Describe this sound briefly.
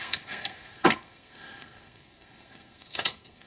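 Molten aluminum being poured from a crucible into a steel ingot mold.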